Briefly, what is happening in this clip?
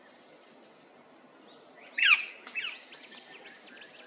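Male Australasian figbird calling.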